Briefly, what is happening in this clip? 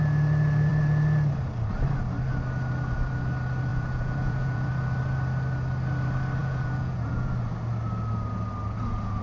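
Kawasaki Ninja 250's parallel-twin engine running as the bike rides along.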